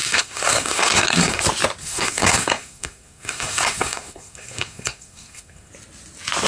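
Clear plastic packaging of a cross-stitch kit crinkling as it is handled and opened. The rustling lasts about three seconds, goes quiet for a few seconds, then returns near the end.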